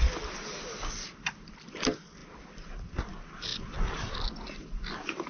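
Light handling sounds: scattered small clicks and rustles, with one sharp click about two seconds in.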